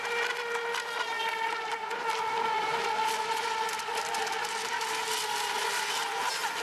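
Several electric radio-controlled racing boats of the Eco Expert Junior class running flat out, their motors giving a steady high whine in a few overlapping pitches that bend slightly as the boats pass.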